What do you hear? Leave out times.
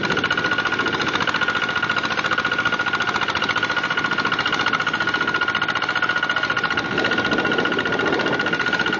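Single-cylinder diesel engine of a Kubota RT140 two-wheel walking tractor working under load while it drags a loaded trailer through deep mud.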